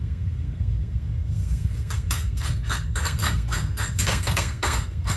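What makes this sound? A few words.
tool handling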